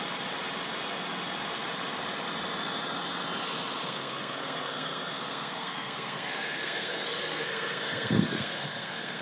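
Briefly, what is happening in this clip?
Dodge Intrepid's 2.7-litre V6 idling steadily, an even running sound with hiss.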